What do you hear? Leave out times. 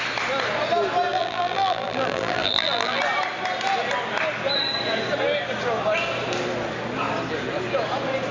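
Many voices talking and calling out at once, echoing in a crowded gymnasium during a wrestling match. Short, high, single-pitch whistle blasts cut through several times.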